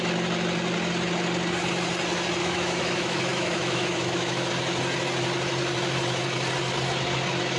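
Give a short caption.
Band sawmill running.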